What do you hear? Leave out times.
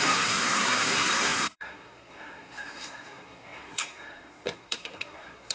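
Imarflex countertop electric blender running steadily, puréeing squash chunks with liquid.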